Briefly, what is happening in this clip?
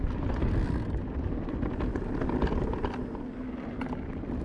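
Full-suspension e-mountain bike riding fast down a dirt trail: knobby tyres rumbling and crunching over the ground, with wind on the microphone and knocks and rattles from the bike over bumps.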